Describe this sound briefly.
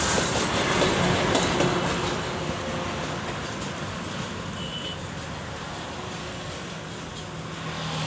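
Freight train wagons rumbling and clattering past on the rails.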